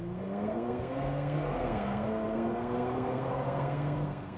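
Porsche Macan with sport exhaust accelerating, heard from inside the cabin. The engine note climbs, dips briefly at a PDK upshift just under two seconds in, climbs again, then eases off near the end.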